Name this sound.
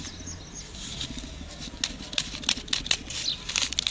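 candy wrapper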